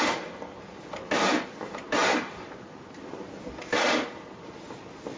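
Household iron pressing a jacket's front edge on cloth: four short hissing swishes as the iron is pushed across the fabric, the last a little over three and a half seconds in.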